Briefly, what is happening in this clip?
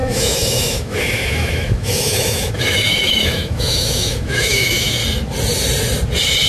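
A man breathing rapidly and forcefully in and out through his mouth in a continuous cycle, driven from the diaphragm.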